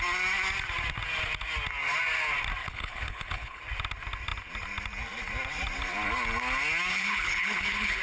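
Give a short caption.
Motocross bike engine revving up and falling back again and again as the bike accelerates and shifts along a dirt track. Steady wind buffeting on the bike-mounted camera's microphone runs underneath.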